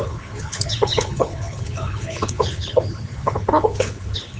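Chickens clucking faintly: short, scattered soft clucks, with a quick run of several clucks near the end.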